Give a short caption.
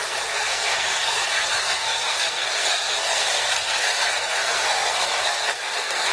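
Marx tinplate toy train running on three-rail track: the Marx 333 steam locomotive's Sound O Power tender gives a steady hissing chuff over the fast rattle of the wheels and cars on the rails.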